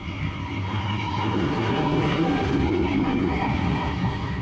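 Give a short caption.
ČD class 743 diesel locomotive approaching, its engine hum growing steadily louder.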